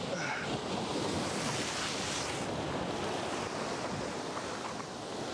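Sea waves breaking against the jetty rocks and washing over them, with wind buffeting the microphone; the surge is loudest about one and a half seconds in.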